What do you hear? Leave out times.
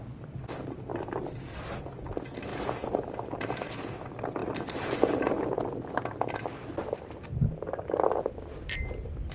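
Chopped raw vegetables (cauliflower florets, carrot, celery, peppers, herbs) tossed and mixed by hand in a large metal tray: an irregular crunchy rustling, with light clinks against the metal.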